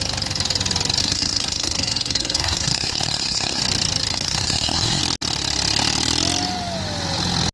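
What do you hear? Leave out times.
Massey Ferguson 1035 DI tractor's diesel engine working hard under load, its pitch rising and falling as it drags a trailer heaped with soil through deep mud.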